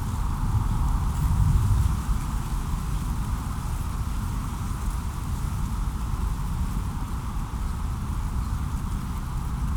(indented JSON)
{
  "title": "Moorlinse, Buch, Berlin, Deutschland - wind in reed, distant birds",
  "date": "2019-03-30 15:05:00",
  "description": "The Moorlinse Buch is a natural water body in the Berlin district Buch in the district Pankow in the lowland of the Panke. It was formed in the 1990s by filling a depression with groundwater and stratified water.\nAccording to old property maps from the 18th and 19th centuries, the area was originally a wet meadow. This was dried up by the establishment of the Berlin sewage fields at the end of the 19th century and because of the intensive agriculture in the surroundings since the 1950s.\nAs a breeding ground for almost all local waterfowl species, it became a popular observation site for ornithologists. Various amphibians have also settled here. As a habitat for endangered animal species, the Moorlinse has a similar significance as the nearby landscape conservation area of the Karow ponds, Bogensee and Karpfenteiche in Buch.\n(Sony PCM D50, DPA4060)",
  "latitude": "52.63",
  "longitude": "13.48",
  "altitude": "53",
  "timezone": "Europe/Berlin"
}